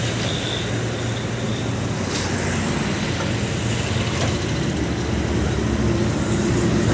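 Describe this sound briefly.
Steady low rumble of a heavy diesel truck engine idling, mixed with road traffic.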